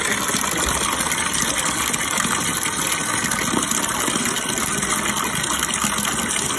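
Water running steadily from a tap or hose, an even rushing noise.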